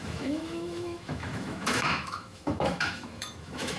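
Kitchen handling sounds: a few sharp knocks and clinks, the loudest about two seconds in, as a drawer is worked, spoons are taken out and a jar is handled.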